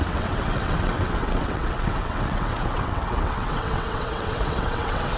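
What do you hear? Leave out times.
Electric racing kart's motor whine, rising in pitch several times as it accelerates out of corners and dropping back as it lifts, under heavy wind rumble on the onboard camera.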